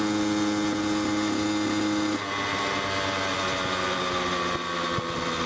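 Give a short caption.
Kawasaki KX85 two-stroke dirt bike engine running under way, heard from the saddle.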